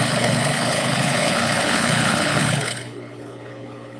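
Sewing machine running steadily, top-stitching a skirt waistband, then stopping a little under three seconds in.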